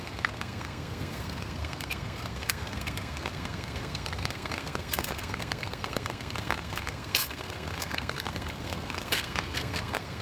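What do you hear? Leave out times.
Steady light rain falling on a canvas tarp, with scattered clicks and knocks of camp gear being handled: a single-burner gas stove and its canister set up on a metal mesh table, and a clay pot set down on the burner.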